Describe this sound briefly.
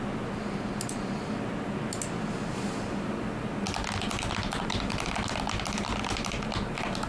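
Mechanical keyboard with custom cast resin keycaps being typed on.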